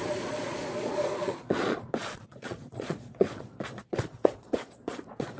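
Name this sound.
squeegee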